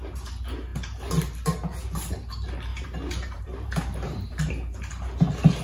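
Close-up eating noises: wet slurping and chewing of noodle soup, with scattered light clicks of spoons against metal bowls.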